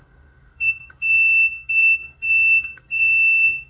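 Multimeter continuity tester beeping in five bursts of one steady high tone, the first short and the last longest, as the probe tip makes and breaks contact on a solder pad of the IR torch's LED board. The beep confirms which pad connects to the battery negative. A knock of handling comes right at the end.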